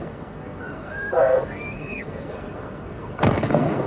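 Stadium crowd hushed for the start, a brief voice about one and a half seconds in, then the starter's pistol fires about three and a half seconds in, sending the sprinters away on a false start.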